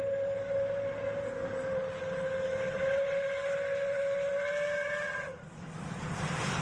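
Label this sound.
steam whistle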